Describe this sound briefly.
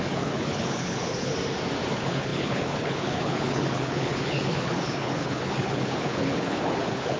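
Steady rushing of running water, like a waterfall or fountain in an indoor tropical exhibit, with faint voices in the background.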